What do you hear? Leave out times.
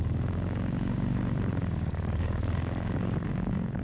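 Two-wheel walking tractor's engine running steadily as the machine drives across grass, its pitch shifting a little with the load.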